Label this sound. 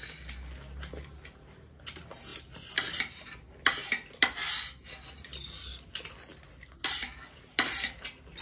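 cutlery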